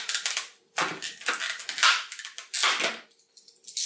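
Handling noise from a plastic Hasbro Neutrona Wand toy replica and its packaging: five short bursts of scraping and rustling as it is turned and worked at by hand, the last a thin hiss near the end.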